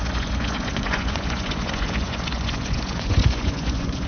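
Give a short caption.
Clay tagine of beef simmering in its sauce over a flame: soft bubbling and crackling ticks over a low rumble.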